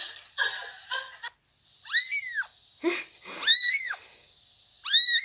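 A kitten meowing: three high-pitched mews, each about half a second long, rising then falling in pitch. Before them, a few short bursts of stifled, breathy laughter.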